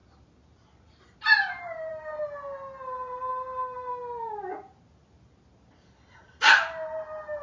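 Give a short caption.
Maltese dog howling while left home alone.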